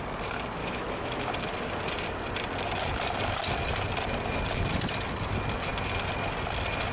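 Bicycle rolling over asphalt: steady road and tyre noise with frequent small rattling clicks, busiest and loudest about two and a half to three and a half seconds in.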